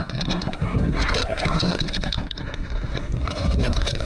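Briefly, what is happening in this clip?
Mountain bike descending a rough dirt trail at speed: wind buffeting the camera microphone, tyres over roots and dirt, and the bike rattling and clattering throughout.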